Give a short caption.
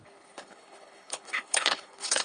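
Dried wakame flakes being shaken from a crinkly plastic packet into a glass bowl, in several rustling bursts.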